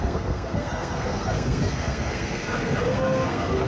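Busy street at night: a low, steady traffic rumble with people talking nearby, the voices growing clearer in the last second or so.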